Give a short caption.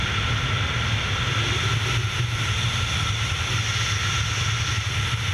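Steady wind roar on the camera microphone during wingsuit flight.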